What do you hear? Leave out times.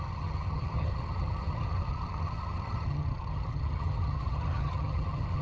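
Motorcycle engine running steadily while riding, under a heavy low rumble.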